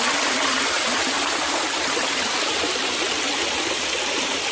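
Mountain stream running over rock, a steady even wash of water.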